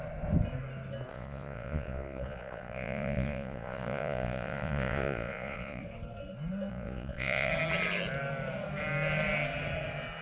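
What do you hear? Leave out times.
A flock of sheep and goats bleating, many calls overlapping continuously.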